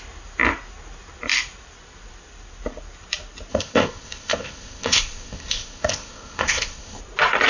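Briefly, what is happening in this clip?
Steel tweezers and small Assa 600 lock pins clicking and tapping as the pins are lifted out of the lock core and set down on a plastic tray. The clicks are light and scattered.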